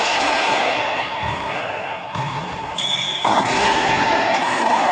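Racquetball rally: sharp, echoing cracks of the ball struck by racquets and hitting the court walls, roughly every second, with a brief high squeak about three seconds in.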